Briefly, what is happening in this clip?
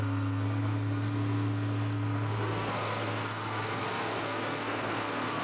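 Ford TW-30 tractor's six-cylinder diesel engine running steadily under load while pulling a harrow, heard from the cab.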